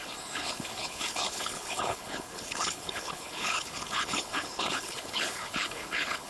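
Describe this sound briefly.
Dogs romping and play-wrestling in tall grass.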